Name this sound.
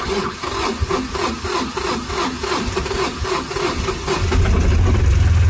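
truck engine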